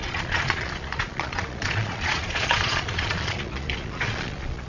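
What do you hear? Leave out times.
A small clear plastic bag crinkling as it is handled and opened, a dense, irregular crackling, with light clicks of small metal jewelry tipped out onto a table.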